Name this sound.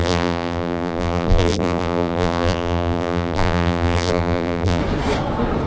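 badminton racket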